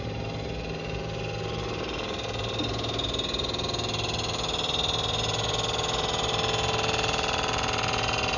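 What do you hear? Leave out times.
Rottler F69A CNC block-machining centre running: a steady machine hum made of several tones. It grows gradually louder.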